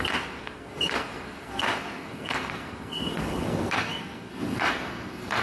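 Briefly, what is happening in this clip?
Street fireworks going off.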